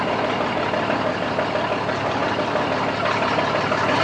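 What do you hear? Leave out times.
Truck engine idling steadily.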